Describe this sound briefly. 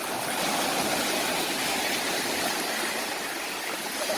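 Small sea waves washing in over a pebble shore.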